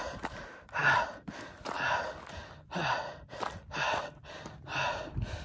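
A man breathing hard and heavily close to the phone's microphone, one deep breath about every second, out of breath from running uphill.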